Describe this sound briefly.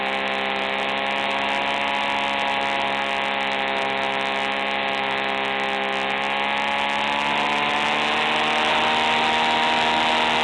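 Radio-controlled model plane's motor and propeller, heard from a camera on board in flight. The motor runs steadily with a slight dip in pitch.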